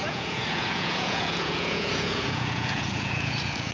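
Outdoor background noise with indistinct voices and a vehicle's low engine hum that grows louder about halfway through.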